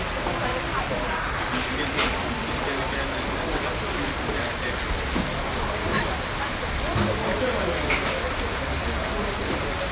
Michaelkirchplatz, Engelbecken - Cafe, Springbrunnen / fountains
busy cafe, sound of fountains
Berlin, Germany, August 2009